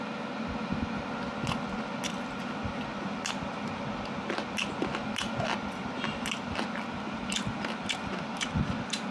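Close-up eating sounds: someone biting into and chewing a soft, glossy food, with sharp wet mouth clicks and smacks coming a few times a second from about two seconds in, over a low steady background hum.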